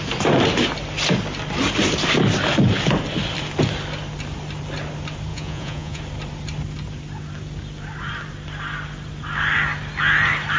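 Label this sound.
geese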